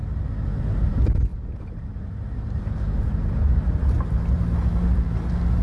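Vehicle driving along an unpaved forest track: a low, steady engine drone under the rumble of tyres on dirt and gravel. There is a louder jolt of rumble about a second in, and after it the drone grows gradually louder.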